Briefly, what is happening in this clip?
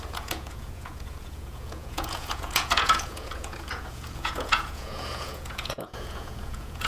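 Small plastic clicks and rustling as white bullet-style wiring connectors and their wires are handled and pushed together, connecting the indicator wiring.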